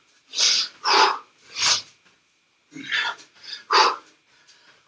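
A man's short, sharp breaths pushed out in quick succession while doing star jumps, with a brief pause midway.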